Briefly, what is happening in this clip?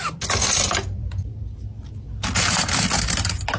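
Hand handling of straw pouches and packaged straws while packing an order.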